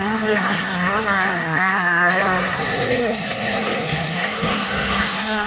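Several 85cc two-stroke motocross bike engines racing, their pitch rising and falling quickly and repeatedly as the riders open and close the throttle and change gear.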